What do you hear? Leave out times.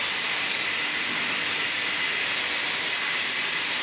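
Corded power tools grinding a concrete floor, a steady loud grinding hiss that runs without a break as the old floor surface is worn away.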